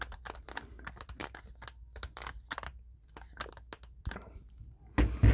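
A screwdriver tightening the cable clamp screw of a steel octagon electrical box: a run of quick metal scraping clicks as the screw turns. Near the end comes one louder knock as the screwdriver is set down on the table.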